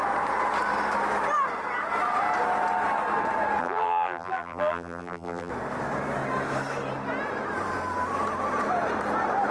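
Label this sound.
crowd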